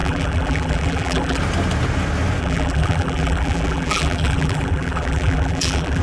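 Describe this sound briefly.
Sour rice congee with chopped chilies and perilla sizzling and bubbling in a wok over high heat, over a steady low hum.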